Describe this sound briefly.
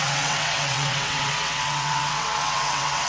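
Stand-up commercial lawn mower, which the uploader takes for a Great Dane, running steadily while mowing. Its engine pitch dips and recovers a few times as it works across the lawn.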